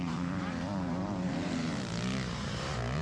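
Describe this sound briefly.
Several motocross bikes racing on a dirt track, their engines revving up and down through the gears, with the pitches of several bikes overlapping.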